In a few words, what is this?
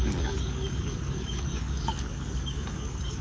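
water splash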